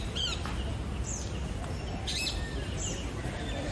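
Birds calling with short, high, falling chirps several times, over a steady low rumble.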